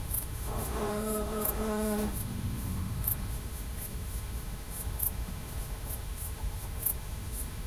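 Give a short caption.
Insect chirping.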